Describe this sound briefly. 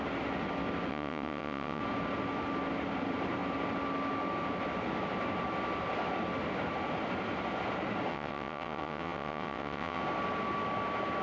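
Keikyu 600 series electric train at speed, heard inside the carriage: the steady rumble and rush of the train running on the rails, with a thin high whine that drifts slightly lower in pitch.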